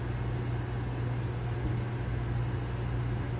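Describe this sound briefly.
Steady low hum and hiss of a Metro-North Comet II rail car heard inside its restroom.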